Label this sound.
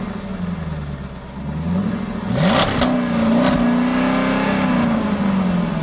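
car engine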